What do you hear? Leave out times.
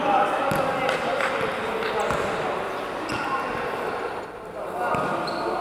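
Sharp, echoing thuds of a futsal ball being kicked and hitting the floor, goal and walls, about half a dozen over the stretch, ringing in a large reverberant sports hall, with indistinct voices in between.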